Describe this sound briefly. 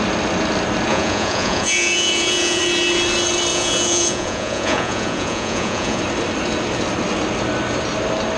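Grizzly thickness planer running.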